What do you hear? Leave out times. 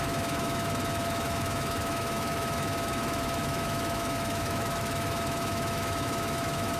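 Steady noise of a military helicopter in flight, heard from inside the cabin at an open gunner's door, with a constant high whine over the rotor and engine noise.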